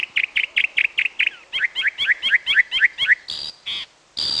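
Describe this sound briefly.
Mockingbird singing: fast runs of repeated rising chirps, each phrase given several times over before switching to the next.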